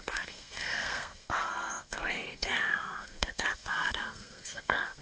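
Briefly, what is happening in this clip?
A woman whispering softly throughout, breathy and without voice, broken by many small sharp clicks.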